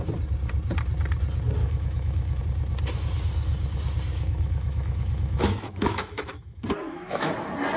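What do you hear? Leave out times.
Old farm tractor engine running steadily.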